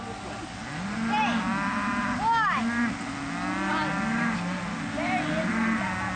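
Low animal calls, several overlapping, each rising and then holding briefly, repeated over and over.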